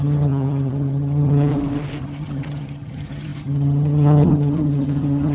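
Wild honeybees buzzing close around the microphone, stirred up by smoke as their hive is harvested. The drone rises and falls as bees pass, fading near the middle and loudest a little past halfway.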